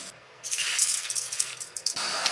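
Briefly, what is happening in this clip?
Pork belly chunks sizzling in hot fat in a frying pan.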